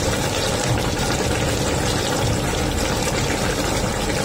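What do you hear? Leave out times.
Chicken thighs simmering in a soy-and-lemon marinade sauce in a frying pan, a steady, quiet bubbling as the watery sauce reduces.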